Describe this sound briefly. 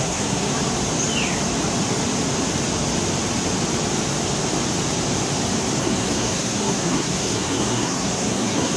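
Steady, even rushing background noise inside an indoor tropical butterfly house.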